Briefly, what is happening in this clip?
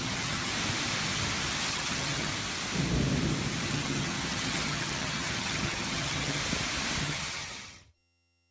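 Thunderstorm.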